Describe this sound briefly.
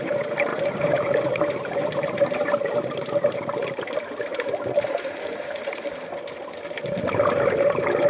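Scuba divers' exhaled bubbles rushing and gurgling from their regulators underwater, swelling in surges, over a steady hum.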